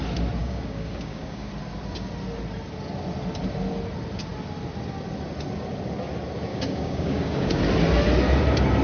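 EMD GP10 and GP8 diesel locomotives with 16-cylinder EMD 567 engines, approaching at low speed. The low engine rumble grows much louder about seven seconds in as the lead unit reaches the crossing. A light, sharp strike sounds about once a second.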